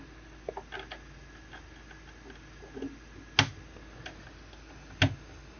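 Patch cable plugs being pulled from and pushed into the 3.5 mm jacks of a Eurorack modular case: a scatter of faint clicks, the loudest a little past halfway.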